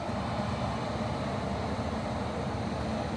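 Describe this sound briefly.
An Indian Railways electric locomotive and its express coaches roll slowly into a station.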